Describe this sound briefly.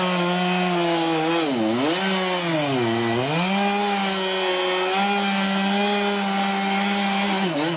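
Stihl two-stroke chainsaw at full throttle plunge-cutting into a standing tree trunk, in two long runs with the revs dipping and recovering as the bar bites into the wood.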